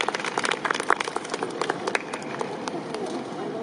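Scattered audience clapping, most dense in the first half and thinning out, with voices from the crowd.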